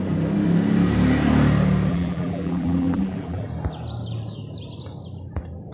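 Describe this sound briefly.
A motor vehicle passes by.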